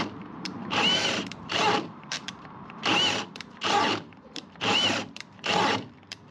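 Power drill run in six short bursts, its motor whine rising and falling with each squeeze of the trigger, with small clicks and knocks between the bursts.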